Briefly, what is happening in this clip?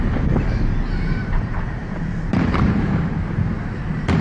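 Fireworks exploding in a string of sharp bangs, several coming in quick pairs.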